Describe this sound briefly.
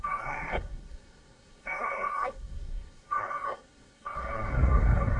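1200-baud packet radio data bursts: short blasts of warbling two-tone modem audio traded in turns. There are eight bursts, the first and last longest, as the Winlink station connects to the gateway and sends an email over the air.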